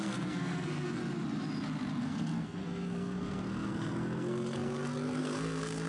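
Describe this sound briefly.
Mercedes-AMG GT3 race cars' naturally aspirated 6.2-litre V8 engines at full racing speed, passing one after another. The engine note keeps rising through the gears and falling on lift-off and downshifts.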